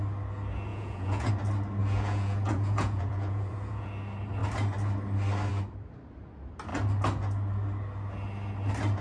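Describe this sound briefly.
Farey 400-clay automatic ball trap running, its electric motor giving a steady low hum under repeated clicking and clattering from the mechanism.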